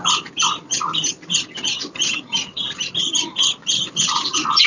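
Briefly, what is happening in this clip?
Budgerigars chattering in a continuous stream of rapid, short warbling chirps.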